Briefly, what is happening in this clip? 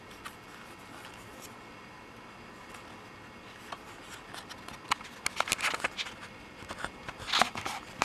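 Paper handling: a CD booklet and promo flyers being rustled and their pages flipped.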